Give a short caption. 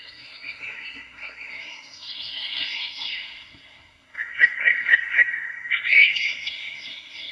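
Songbirds singing.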